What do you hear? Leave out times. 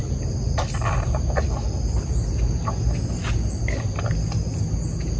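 Insects trilling steadily over a low rumbling background, with a few sharp knocks.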